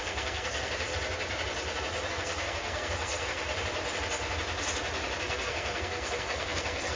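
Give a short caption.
Climax geared steam locomotive No. 1694 working a test train up a slight grade, heard approaching but not yet close: a steady low rumble that grows slowly louder.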